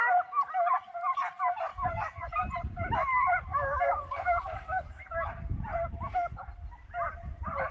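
A pack of hunting hounds baying in chorus, many overlapping calls at once, as they give tongue on a hare's trail. From about one and a half seconds in, a low uneven rumble runs underneath.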